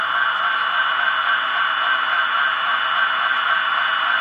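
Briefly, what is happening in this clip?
HO scale model diesel locomotives running along the track, giving a steady whine and buzz with a faint hiss.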